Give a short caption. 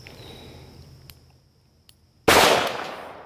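Five shots from a Smith & Wesson Model 340 PD small-frame revolver firing .38 Special wadcutters, each a sharp crack with a fading echo.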